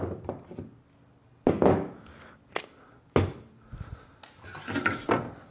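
Hand tools and sheet metal being handled on a plywood workbench: a string of sharp knocks and clatters, the loudest about one and a half seconds in, then a scraping rattle near the end.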